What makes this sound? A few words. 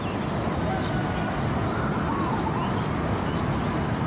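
birds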